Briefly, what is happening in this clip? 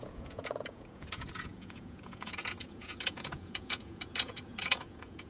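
A busy, irregular run of light metallic clicks and clinks, as of metal tools and hardware being handled.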